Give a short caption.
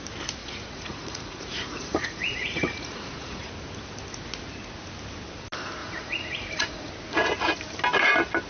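Knife slicing raw beef on a wooden chopping board gives faint small knocks and scrapes over quiet ambience, with a few short chirps.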